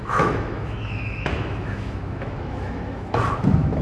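Thuds and knocks on a wooden staircase and hatch frame as a man climbs through with a skateboard on his back, with a heavier thump near the end as the skateboard catches on the wood.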